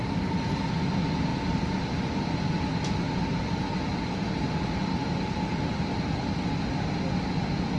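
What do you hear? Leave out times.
Steady engine and airflow noise inside the cabin of an Airbus A320-family jet airliner on descent, with a high engine whine that slowly drifts lower in pitch.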